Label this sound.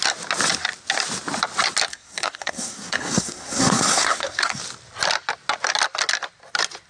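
rattling antlers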